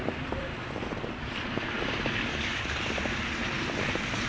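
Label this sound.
footsteps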